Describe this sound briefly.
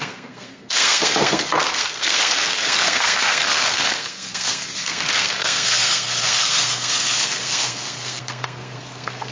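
Takeaway food being unpacked.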